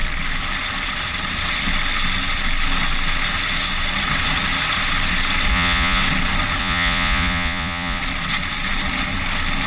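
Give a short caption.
Rushing wind and tyre noise from a car driving over snow, heard through a camera mounted on the outside of the body.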